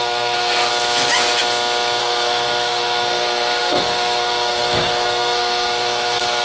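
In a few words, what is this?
electrical hum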